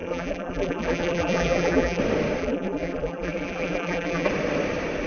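Sea waves washing and breaking against shoreline rocks, a steady rushing that swells about one and a half seconds in, with a single short click about four seconds in.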